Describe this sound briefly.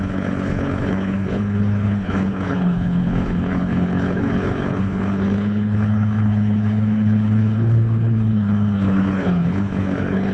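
Dirt bike engine running under way on a dirt road, its pitch dipping and rising several times with throttle and gear changes.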